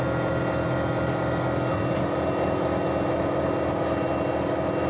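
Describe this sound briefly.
Denford Novamill CNC milling machine running as a fine pointed cutter machines a brass name plate. There is a steady hum with several held tones, and a lower tone that shifts a few times as the machine moves.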